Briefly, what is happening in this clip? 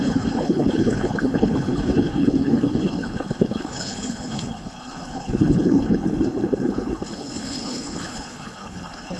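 Scuba diver breathing through a regulator underwater: long bubbly gurgles of exhaled air alternate with three short hissing inhales.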